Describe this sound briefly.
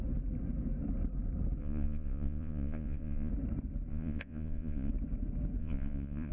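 Wind buffeting a bike-mounted action camera's microphone and tyres rumbling over a gravel track while riding.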